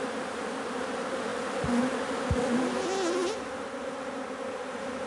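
A honeybee colony buzzing at an opened hive box: a steady hum from many bees, with single bees droning close past, their pitch wavering, loudest between about one and a half and three and a half seconds in.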